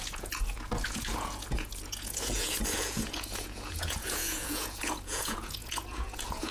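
Close-miked eating by hand: many short wet clicks and smacks of chewing and lips as rice and fried goat meat are eaten, with fingers mixing rice on metal plates.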